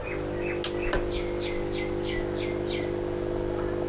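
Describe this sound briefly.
Steady hum of a small aquarium air pump aerating a brine shrimp hatchery bottle.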